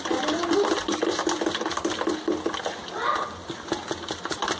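A plastic sieve clicking and scraping against the rim of an aluminium pot in quick, irregular taps while blended pineapple-peel juice is strained through it.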